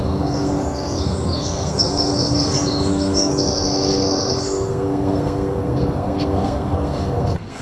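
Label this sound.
bird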